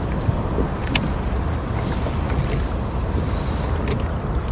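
Wind buffeting the microphone over open water, with water lapping against a kayak's hull. There are a few faint clicks.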